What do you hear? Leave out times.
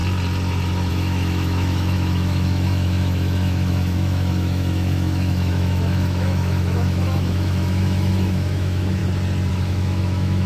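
Motorcycle engine of a motorela passenger tricycle running at a steady cruising speed, heard from inside the open-sided cab as a loud, even drone with road noise.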